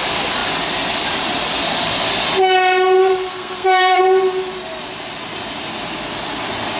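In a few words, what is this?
train horn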